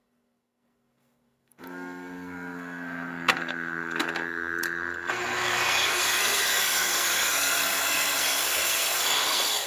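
A track saw starts up about one and a half seconds in, running with a steady whine and a few sharp clicks. It then cuts along the guide rail through a shelf panel, louder and rougher, for about four seconds. The blade then winds down with a falling whine.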